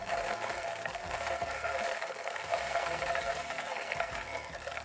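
Countertop blender running on pulse, its blades grinding dry stale-bread cubes into breadcrumbs with a steady motor whine. It cuts off near the end.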